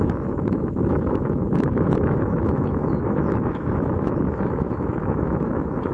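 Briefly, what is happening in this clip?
Steady low rumble of wind on the microphone and tyres rolling on an asphalt path while riding a bicycle.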